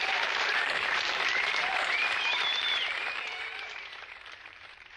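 Crowd applauding with some cheering after a speech. It is loud at first, then dies away over the last two seconds.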